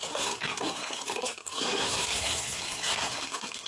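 Dense crinkling and rustling of crinkly packaging being handled, with many small crackles, dipping briefly about one and a half seconds in.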